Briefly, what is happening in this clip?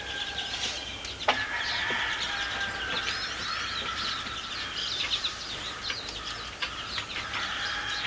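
Small finches, pine siskins and American goldfinches, twittering at a seed feeder: many quick, high chirps throughout.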